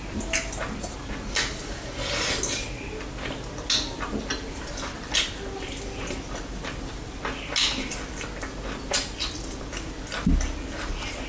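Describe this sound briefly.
Close-miked hand-eating sounds: fingers mixing rice and curry on a steel plate and tearing fried chicken, with scattered irregular clicks and knocks against the plate and chewing.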